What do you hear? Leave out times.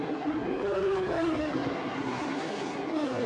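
Race car engines at full throttle, the pitch swooping down and levelling off again and again.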